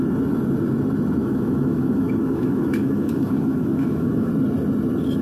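Propane burner of a Devil Forge melting furnace running steadily with a low, even rushing noise. A few faint clicks about two and a half seconds in.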